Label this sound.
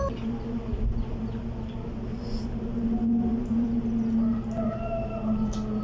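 rooster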